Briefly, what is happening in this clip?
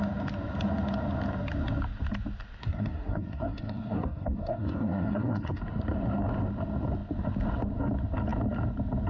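Wind and handling rumble on a handheld GoPro in the rain, with many sharp taps and knocks as raindrops and branches hit the camera.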